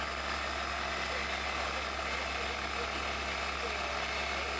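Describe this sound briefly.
Engine of a modified off-road 4x4 running steadily at low revs.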